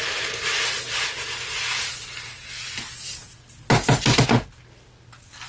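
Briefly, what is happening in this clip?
Damp bath salts pouring out of a flexible bowl onto parchment paper on a metal baking sheet, a soft grainy hiss.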